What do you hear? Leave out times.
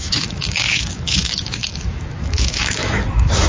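Knife blade cutting through the tough, scaly skin of a triggerfish in a series of short strokes, about seven in all.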